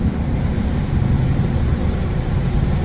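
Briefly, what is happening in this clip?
Scania K280UB bus's five-cylinder diesel engine and ZF automatic gearbox under way, heard from inside the passenger saloon: a low engine rumble that swells and eases several times as the bus speeds up and changes gear, with a faint gear whine gliding up and down in pitch.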